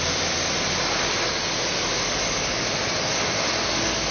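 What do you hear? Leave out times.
Pressure washer spraying a high-pressure jet of water onto a tiled floor: a steady hiss that holds without a break.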